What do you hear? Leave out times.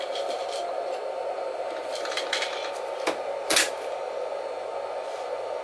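Steady background noise with scattered sharp clicks and knocks.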